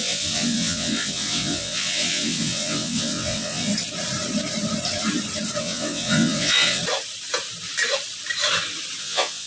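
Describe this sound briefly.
Tap water running into a stainless-steel kitchen sink during washing up, with dishes and pots clattering.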